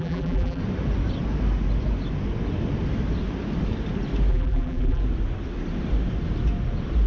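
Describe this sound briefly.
Road noise of a car driving in city traffic.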